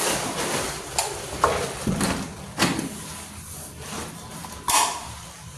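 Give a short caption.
Wooden interior door being pushed open and handled: several sharp clicks and knocks over rustling.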